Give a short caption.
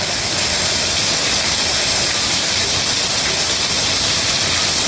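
Heavy tropical rain shower: a steady, even hiss of rain pouring onto a screened pool enclosure, the pool surface and the patio.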